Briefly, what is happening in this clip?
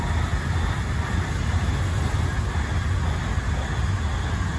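N700S Shinkansen train passing without stopping on an elevated track.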